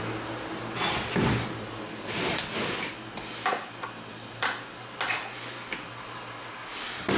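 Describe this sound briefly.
Clicks, knocks and scrapes of hard plastic as the black protective cover over a gate motor's control board is handled and pulled off.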